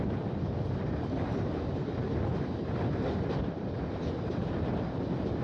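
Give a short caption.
Indian Railways passenger coach running at speed, heard from its open door: a loud, steady rumble and rattle of wheels on the rails.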